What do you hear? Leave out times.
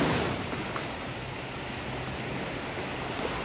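Ocean surf: small waves breaking and washing up onto a sandy beach.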